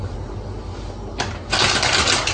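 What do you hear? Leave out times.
Crinkling rustle of grated kaşar cheese being shaken out of its packet and scattered over a lasagna, in two short bursts.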